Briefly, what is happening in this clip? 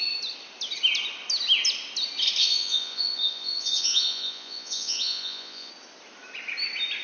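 Songbirds singing, many quick, high chirps and trills overlapping.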